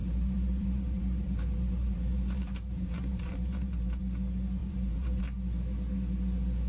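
A stick-welding arc crackles and pops irregularly as the electrode is struck and burns for about three seconds, starting about two and a half seconds in. Under it a loud, steady low machine hum runs throughout.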